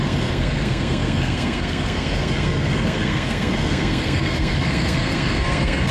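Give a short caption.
A train running by: a steady low rumble with faint clicks of wheels on rail joints.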